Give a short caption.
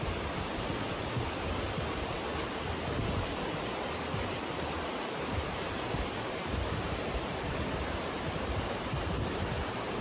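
Aare river rushing through its gorge: a steady, even noise of fast-flowing water, with an uneven low rumble underneath.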